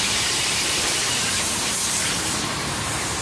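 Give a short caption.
Pressure washer jet spraying water onto a metal amplifier chassis.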